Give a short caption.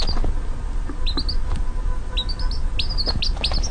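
Baby birds chirping.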